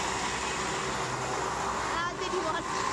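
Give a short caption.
Lorries in a passing convoy sounding their truck horns.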